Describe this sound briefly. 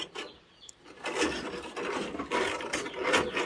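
Scraping and rustling of stored wire and rods being rummaged through.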